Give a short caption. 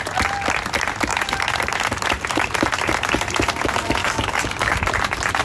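A crowd applauding: many hands clapping densely and steadily.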